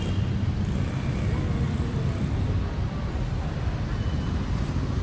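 Steady street traffic: a continuous rumble of passing vehicle engines and road noise, with no pauses.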